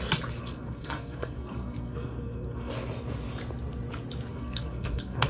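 Insects chirping: a steady high trill, with short chirps in groups of three repeating every few seconds. A few light clinks of spoons against plates come through, the clearest near the end.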